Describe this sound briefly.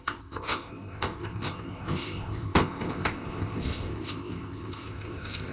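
Hino FL 260 JW truck cab door being opened: a few light clicks and knocks.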